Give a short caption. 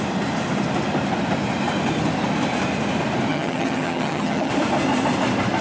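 Double-stack intermodal freight train rolling past.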